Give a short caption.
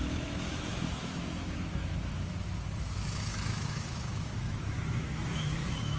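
City street traffic: cars and motor scooters running past close by.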